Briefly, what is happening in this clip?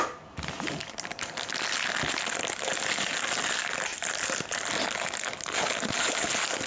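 Gold foil wrapper of a 2014 Panini Hot Rookies football card pack crinkling and crumpling in the hands. A few light knocks come first.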